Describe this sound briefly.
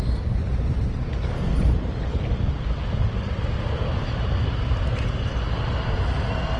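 Steady low rumble of road traffic heard outdoors.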